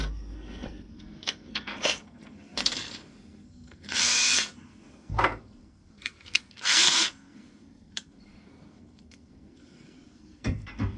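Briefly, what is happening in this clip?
Cordless drill driving screws through the metal rail of a sliding cargo tray.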